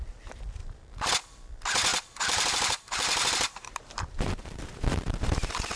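Airsoft AK rifle fitted with a Guarder blowback kit firing short full-auto bursts, four in quick succession, each a fast rattling string of shots, the longest under a second. Lower thumps come at the start and again in the second half.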